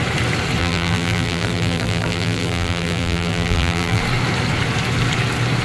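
Bone-in chicken pieces frying in oil and spices in a non-stick pan, a steady sizzle with a low hum beneath it.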